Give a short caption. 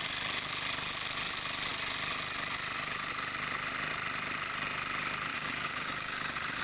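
Mamod toy stationary steam engine running fast, its small oscillating cylinder chuffing in a rapid, steady rattle.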